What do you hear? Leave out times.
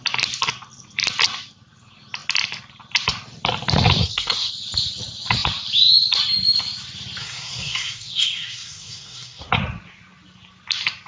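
Crackling and clicking of dry leaf litter as macaques shift and handle a nursing newborn, in scattered irregular bursts.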